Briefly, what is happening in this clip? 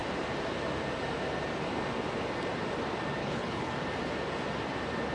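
Steady rushing whirr of running machinery, like cooling fans, holding an even level with faint steady whines and no welding sound yet.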